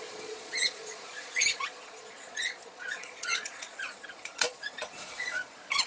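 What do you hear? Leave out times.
Spatula scraping chocolate cake batter from a glass bowl into aluminium cake pans.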